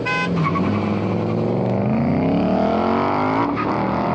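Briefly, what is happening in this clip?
Two V8 cars, a Ford Mustang GT 5.0 and the car filming it, accelerating hard side by side. The engine notes climb through the gears.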